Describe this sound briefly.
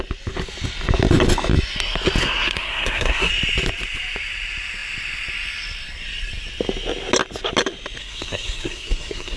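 Crackling and scraping handling noise from a nylon parachute canopy bundled in the arms, rustling against a head-mounted camera.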